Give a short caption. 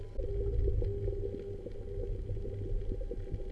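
Underwater ambience picked up by a camera in a waterproof housing: a steady low hum over a water rumble.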